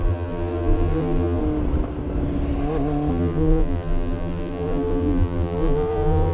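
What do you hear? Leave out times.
Suzuki sport motorcycle engine pulling along the road, its pitch climbing under throttle and dropping sharply at each gear change or roll-off, several times over.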